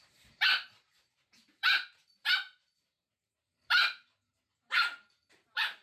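A dog barking during rough play with another dog: six short, sharp barks spaced roughly a second apart.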